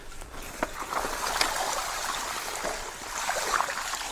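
Mountain bike tyres riding through a large puddle, water splashing.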